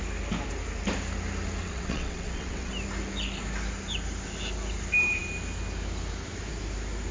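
Steady low rumble of street background noise, with a few short high chirps and a brief high beep about five seconds in.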